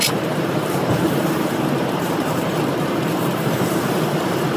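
Steady low rumbling background noise, with a brief hiss just after the start.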